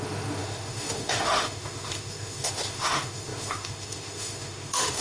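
Spatula stirring rice in a pan over faint sizzling, in a few soft scraping strokes, with a sharper knock against the pan about five seconds in.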